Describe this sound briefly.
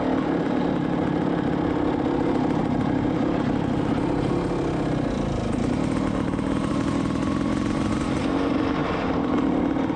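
Honda CR500R's two-stroke single-cylinder engine running under way, its pitch rising and falling a few times as the bike speeds up and slows.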